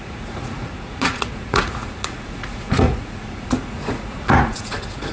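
Deck of tarot cards being handled and shuffled: a run of sharp, irregular card snaps and taps starting about one and a half seconds in, after a quiet start.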